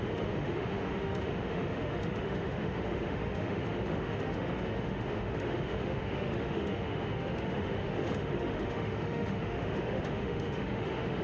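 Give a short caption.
Hayabusa Shinkansen train running at speed, a steady, unbroken rumble of running noise heard from inside the passenger car.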